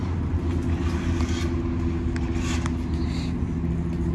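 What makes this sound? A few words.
vehicle engine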